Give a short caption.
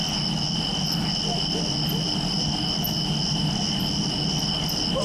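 Night chorus of crickets chirping without a break, two high steady pitches, one of them pulsing rapidly, over a steady low hum.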